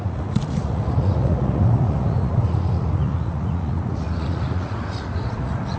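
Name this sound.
football kick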